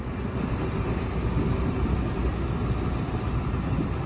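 A tracked dumper's diesel engine running as the machine drives past, with a steady low rumble and the noise of its tracks.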